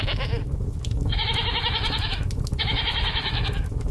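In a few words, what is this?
goat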